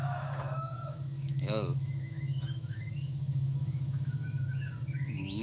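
A rooster crowing briefly at the start, about a second long, over a steady low hum, followed by scattered faint high bird chirps.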